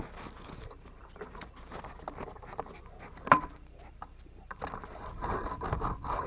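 Grass and leaves rustling and scraping against a camera strapped to a moving dog, with the dog's footsteps and a sharp knock about three and a half seconds in.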